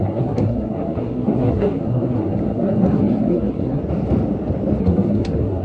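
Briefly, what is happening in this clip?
Cabin noise of a KiHa 183 series diesel express train running.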